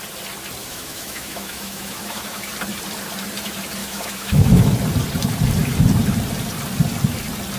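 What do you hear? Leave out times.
Steady heavy rain, with two rolls of thunder that start suddenly.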